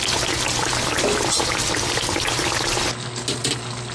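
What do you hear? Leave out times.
Pot of fish stew (pinangat na galunggong) boiling hard.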